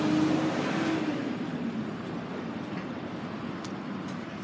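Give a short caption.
Yamaha XJR1300C's air-cooled inline-four running steadily through an Akrapovič silencer.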